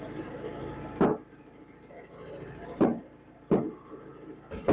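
A long knife struck into a tuna on the boat's deck to cut a marking notch: five sharp chops, one about a second in, then two spaced out, and a quick double chop near the end.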